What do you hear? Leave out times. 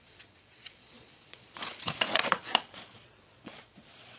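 Plastic toys clattering and rustling as a hand rummages through a pile of them.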